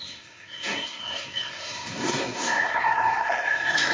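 A rooster crowing once: a long call of about two seconds that starts in the second half and is the loudest sound. A few faint short bird chirps come near the start.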